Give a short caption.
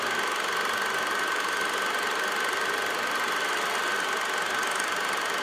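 Steady mechanical running noise, even in level, with a constant high-pitched whine.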